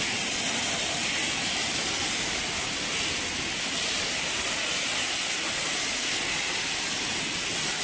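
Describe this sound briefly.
Compressed-air foam tank's lance spraying snow foam onto a motorcycle.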